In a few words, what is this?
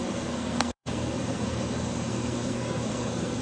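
fan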